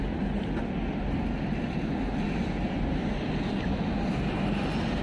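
Steady city street noise, mostly the low rumble of passing traffic.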